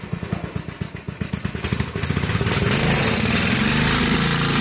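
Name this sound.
riding mower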